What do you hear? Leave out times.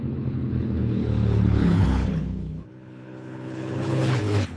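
Triumph Speed Twin 1200 motorcycles, parallel twins with a 270-degree crank, riding past on the road.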